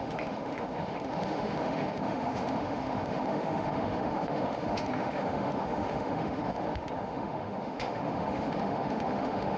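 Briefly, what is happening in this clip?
Pork rinds frying and puffing into crackling in hot oil in an aluminium pot: steady sizzling with many scattered sharp pops and crackles. Underneath runs a steady low rushing from the waste-oil stove's burner.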